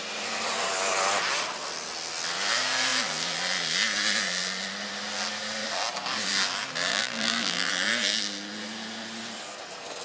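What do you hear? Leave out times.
Racing three-wheeler engines revving hard as the trikes pass on the dirt track, the pitch climbing and falling with each throttle change.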